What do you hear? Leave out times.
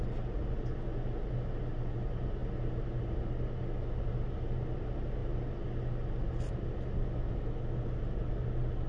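Steady hum of running HVAC equipment.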